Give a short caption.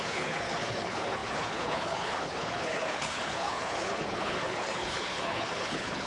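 Busy gym room noise: a steady rumble with indistinct voices in the background.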